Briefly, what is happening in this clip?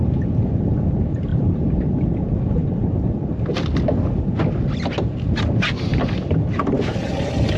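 Steady low wind and water noise aboard a bass boat.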